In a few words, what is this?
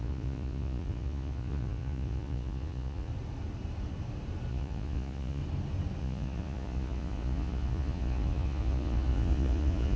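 engine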